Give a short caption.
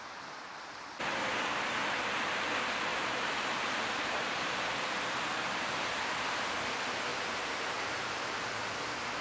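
Steady hiss of road traffic: cars and motorcycles passing on wet asphalt, their tyres hissing.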